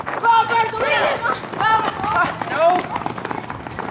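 A group of kids shouting and yelling as they sprint across asphalt, with many running footsteps on the pavement.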